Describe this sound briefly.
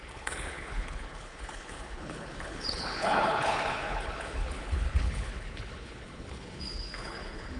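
Table tennis rally: a celluloid ball clicking back and forth off bats and the table, a run of sharp ticks, with a couple of short high squeaks in between.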